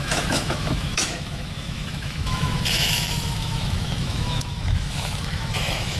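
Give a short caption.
Chicken grilling on skewers over a charcoal fire: scattered sharp crackles and pops.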